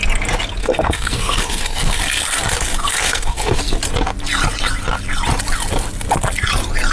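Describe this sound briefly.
Thin, brittle shards of clear ice being bitten and chewed, with dense crackling and crunching made of many small sharp snaps.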